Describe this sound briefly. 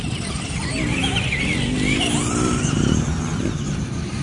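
Radio-controlled off-road cars racing on a dirt track, their motors whining up and down in pitch as they speed up and slow down, over a steady low rumble.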